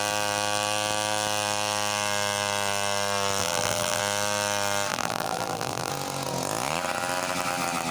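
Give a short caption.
Stihl two-stroke chainsaw ripping lengthwise along a felled coconut palm trunk, milling it freehand into lumber. The engine runs at a steady pitch.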